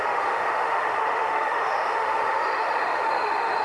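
Steady cabin noise of a jet airliner in descent, the hum of the engines and the rush of air past the fuselage, with a faint high whine coming in about halfway.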